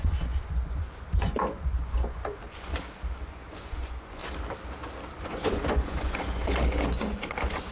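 A metal wheelbarrow loaded with compost, a pitchfork lying in its tray, being lifted and pushed over straw mulch: irregular knocks, rattles and crunching, busiest about five and a half seconds in.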